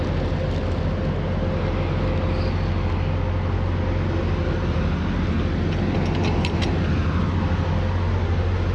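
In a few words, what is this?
diesel engine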